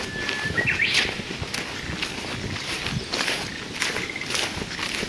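Footsteps swishing through long grass, about two steps a second. A brief thin high whistle sounds about half a second in.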